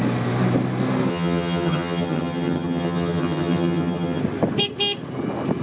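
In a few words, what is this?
motor scooter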